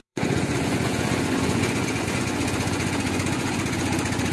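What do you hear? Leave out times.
Large band sawmill running and cutting a log lengthwise into a slab as the carriage carries it past the blade.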